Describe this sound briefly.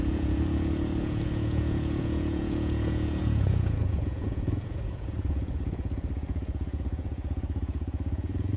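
Motorcycle engine running as the bike travels along a dirt road, over a steady low rumble.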